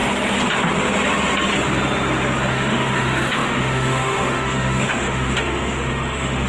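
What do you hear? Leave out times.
Diesel engine of a backhoe loader running steadily while its bucket digs a foundation trench in stony red soil, with a few sharp knocks as the bucket works.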